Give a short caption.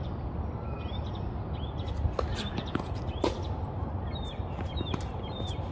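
Tennis ball hit back and forth in a rally.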